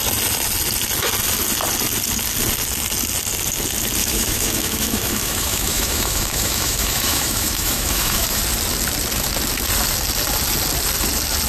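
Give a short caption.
Fat from spit-roasting whole chickens dripping onto hot charcoal, sizzling steadily with scattered sharp crackles and pops.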